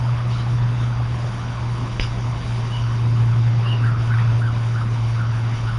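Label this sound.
bird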